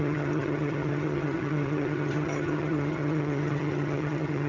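Fish curry gravy simmering and bubbling in a pan over a steady low hum. A single sharp click comes about halfway through.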